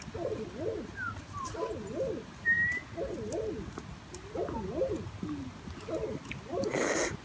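Doves cooing over and over in low, soft phrases, with a couple of brief high bird chirps. About six and a half seconds in comes a short, loud hiss.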